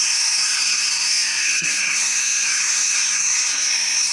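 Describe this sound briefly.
Dremel rotary tool with a grinding stone running at a high whine while grinding burrs off the scuffed lip of an aluminium alloy wheel rim. The pitch drifts down a little and wavers as the stone bears on the metal.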